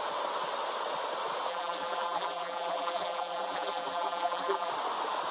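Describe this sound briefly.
Womb-sound track for soothing babies: a steady, even whooshing noise that neither rises nor falls.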